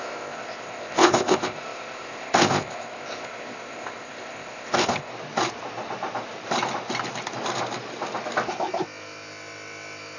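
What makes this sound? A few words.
sewing machine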